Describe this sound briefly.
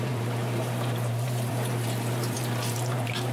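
Kitchen work sounds.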